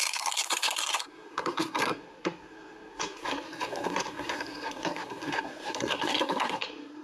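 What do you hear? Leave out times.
Hand screwdriver driving the taillight mounting bolts back in, giving runs of rapid clicking with short pauses between them.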